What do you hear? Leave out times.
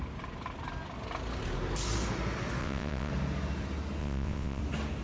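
Scania fire engine's diesel engine running as it pulls past close by.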